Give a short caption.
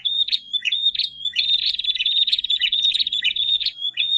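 Noisy, excited chattering of small birds, prenjak (prinias), the agitated 'ribut' calls used as a lure to stir up other prenjak.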